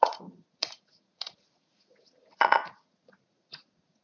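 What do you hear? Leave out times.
Mouse clicks and the short wooden 'plop' of the Lichess move sound as chess moves are played online.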